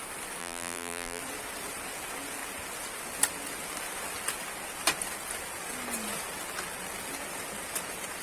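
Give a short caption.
Light rain falling as a steady fine hiss, with now and then the sharp tap of a single drop.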